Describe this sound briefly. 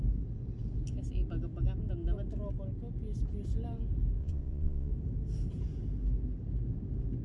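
Steady low rumble of a car's engine and tyres on a paved road, heard from inside the cabin while driving.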